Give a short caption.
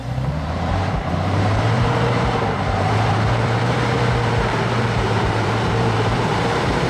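Isuzu D-Max's 3.0-litre diesel engine revving hard under load as the pickup claws up a deep mud rut, with mud-tyre churn and spray.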